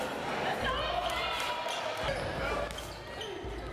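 Live basketball game sound in a gym: voices of players and spectators echoing in the hall, with a basketball bouncing on the court.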